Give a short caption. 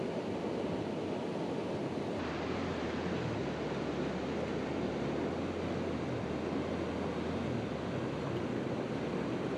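Steady, loud rush of water, from heavy rain or the river.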